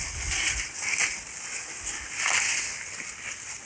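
A cow grazing Mombaça grass close up: two sharp tearing snaps as mouthfuls are bitten off, about a second in and again near the middle, over a rustling of the grass blades.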